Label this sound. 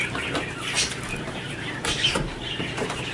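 cordless drill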